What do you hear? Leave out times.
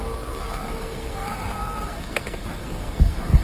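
Kayak gliding on a calm river, quiet water around the hull.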